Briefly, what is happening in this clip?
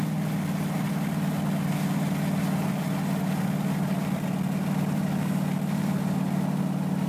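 A car engine running at steady highway speed, heard from inside the cabin with wind and road noise.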